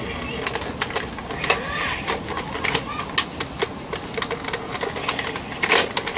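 Small plastic clicks and rattles of a Nerf dart magazine being handled and loaded, irregular, with a few sharper, louder clicks near the end.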